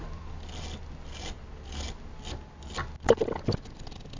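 Soft, repeated rubbing and scraping strokes from hands and pliers working on the metal hot end of a 3D printer, with a few sharp clicks about three seconds in and again near the end.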